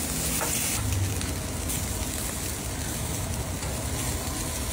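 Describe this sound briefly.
Chicken drumsticks sizzling faintly on a grill grate, with a few light clicks of metal tongs against the grate as the pieces are turned.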